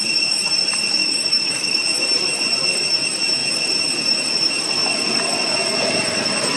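Cicadas droning in the forest: a steady, high-pitched chorus that holds an even level throughout.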